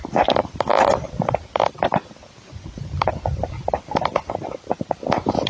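Irregular crackling and rustling footsteps through dry grass and twigs, with a low wind rumble on the microphone; a couple of louder rustles about a half and one and a half seconds in.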